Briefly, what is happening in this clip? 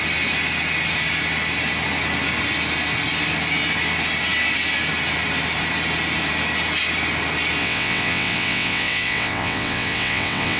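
Bush-cutting machine running steadily while cutting sicklebush.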